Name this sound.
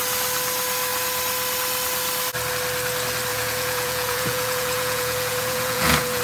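vacuum cleaner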